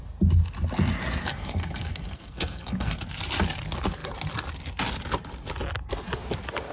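Thin plastic bag crinkling and rustling as it is handled, with scattered clicks and a few louder knocks.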